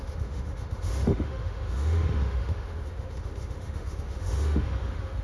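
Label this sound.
car exhaust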